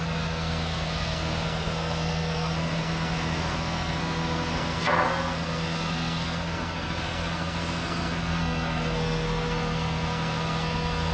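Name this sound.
excavator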